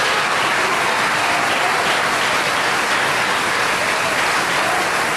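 Congregation applauding, an even, steady clapping that eases off a little toward the end.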